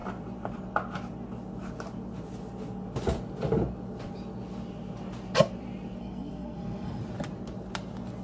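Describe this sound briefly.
Scattered knocks and clacks of kitchen items being handled and set down.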